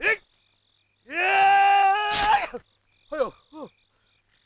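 A man's wordless vocal sounds: a short grunt, then a loud long held cry that steps up in pitch before breaking off, then two short falling grunts, over crickets chirping steadily.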